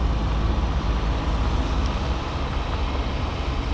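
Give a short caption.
Airbus A330 twin-jet climbing out in a banking turn, its Rolls-Royce Trent 700 engines giving a steady broad roar.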